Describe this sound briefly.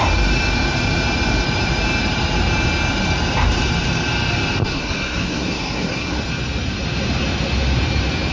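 Fadal 5020 vertical machining center powered up: a steady mechanical hum with several high, even whining tones.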